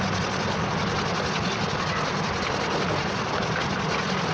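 A steel knife blade being rubbed by hand in quick strokes along its length, making a steady rubbing noise, as part of cleaning the rust off it.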